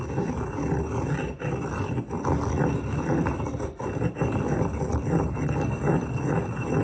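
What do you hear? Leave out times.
A stone pestle grinding and scraping continuously round a granite molcajete. It is a rough, gritty stone-on-stone sound made of many small irregular strokes.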